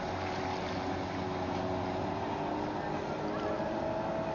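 Outboard motors of many racing boats running together at speed: a steady, loud drone made of several engine tones at slightly different pitches that drift up and down a little.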